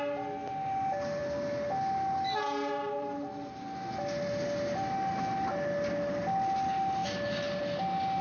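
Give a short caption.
Railway level-crossing alarm sounding in a steady alternating two-tone pattern.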